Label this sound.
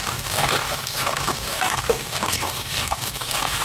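catfish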